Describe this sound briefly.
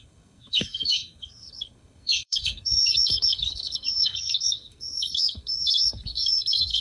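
Baby chickens peeping.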